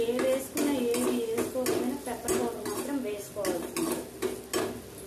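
A steel ladle stirring and scraping capsicum pieces in a stainless steel kadai, with irregular clinks of metal on metal over a soft sizzle of frying.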